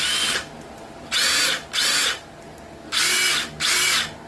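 Hitachi 14.4 V brushless cordless impact driver spun up in six short trigger pulls, each a brief whine that rises in pitch as the motor speeds up, then stops.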